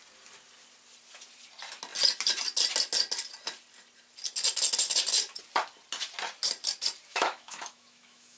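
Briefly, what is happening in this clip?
Hand hammer striking hot iron bar stock on an anvil, with ringing metallic blows.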